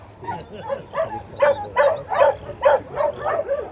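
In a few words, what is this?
dog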